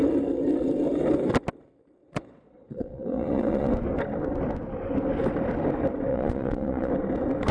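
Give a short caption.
Bicycle rolling over pavement, heard from a handlebar-mounted camera: a steady rumble of tyres and rattling with sharp knocks over bumps.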